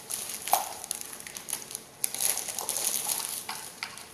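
Clear plastic packaging bag around a compressor wheel crinkling and rustling as it is handled, with irregular crackles and one sharp click about half a second in.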